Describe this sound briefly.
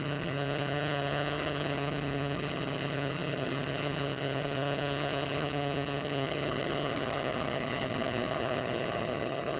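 Onboard sound of a TAG kart's 125cc two-stroke engine at race speed.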